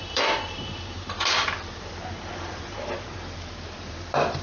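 A metal spatula and a non-stick wok clanking: two sharp knocks about a second apart, then a third clank with a dull thud near the end as the wok is set down on the counter.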